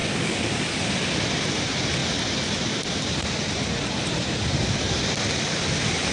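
Strong wind blowing steadily across a phone microphone, a constant rushing noise, with a few faint clicks around the middle.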